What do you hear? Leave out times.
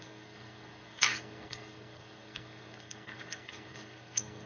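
LEGO plastic pieces clicking as they are picked from a loose pile on a wooden table and handled.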